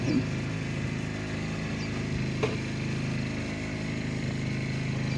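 A fishing boat's engine running steadily, with a single short click about two and a half seconds in.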